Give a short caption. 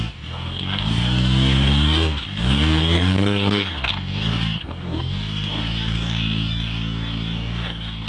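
Car engine heard from inside the cabin of an enduro race car.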